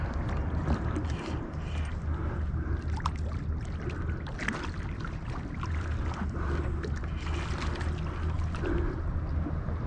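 Water sloshing and lapping around a wharf, with scattered light clicks and ticks. Near the end a hooked leopard shark splashes at the surface.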